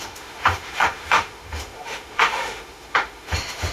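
A kitchen knife chopping butternut squash into cubes on a wooden cutting board: about nine sharp, unevenly spaced strikes of the blade through the squash onto the board.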